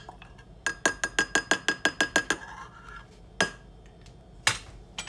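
Metal spoon clinking against a glass jar, a quick even run of about a dozen taps that each ring at the same pitch as the spoon works the vanilla into the milk. One more tap follows, then a short louder scraping rustle near the end.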